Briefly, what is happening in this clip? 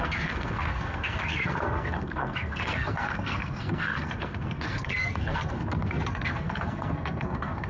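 Squid-jigging machine turning its reels and hauling in line, with rapid irregular clicking and knocking over a steady low hum.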